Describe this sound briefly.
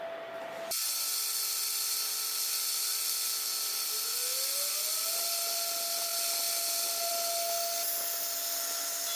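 The 2.2 kW spindle of a CNC router whines steadily as a fine carving bit cuts a relief into 12 mm copper alloy.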